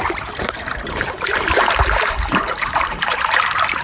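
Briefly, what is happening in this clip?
Water splashing and trickling as a hooked tiger shovelnose catfish is brought up at the surface beside the boat, with irregular small splashes and ticks.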